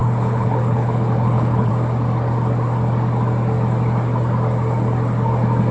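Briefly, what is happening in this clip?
Ceiling ventilation fan running: a steady low hum with a hiss of moving air.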